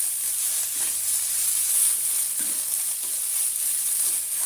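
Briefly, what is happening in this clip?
Fried rice sizzling in a non-stick wok as a wooden spatula stirs ketchup through it.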